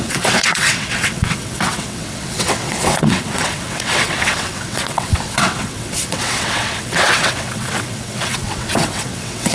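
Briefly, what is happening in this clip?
Paperback comic digests being handled and laid down one after another: irregular soft thumps and sharp knocks, with short paper rustles in between.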